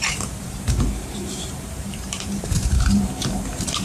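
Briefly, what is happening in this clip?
Knife cutting through dry, brittle glam soap: an irregular run of sharp crunches and crackles, with occasional low thuds.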